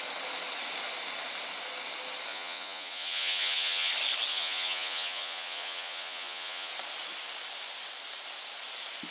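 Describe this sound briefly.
Peeled shrimp sizzling in hot fat in a stainless steel frying pan.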